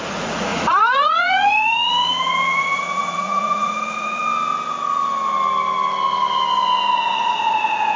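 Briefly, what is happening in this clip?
Ambulance siren wailing.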